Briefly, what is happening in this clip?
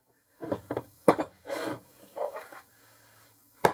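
Steel tools and parts clinking and clicking against a cast-iron four-jaw lathe chuck as it is reassembled, with a chuck key turning the jaw screws.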